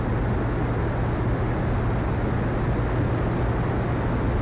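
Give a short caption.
Radio-controlled Top Flite Cessna Skylane model's engine and propeller droning steadily in level flight, with wind rushing over the onboard camera.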